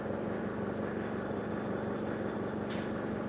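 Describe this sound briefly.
A steady low hum with a noisy haze over it, unchanging, with a few faint high ticks.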